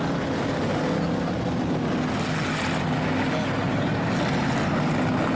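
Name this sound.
race car engines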